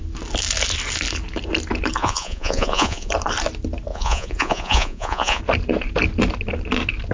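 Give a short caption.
Close-miked biting and chewing of yakgwa, a honey-soaked fried Korean cookie, topped with vanilla ice cream.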